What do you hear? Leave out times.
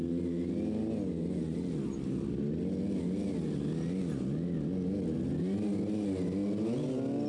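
Sport motorcycle engine revving hard, its pitch swinging quickly up and down.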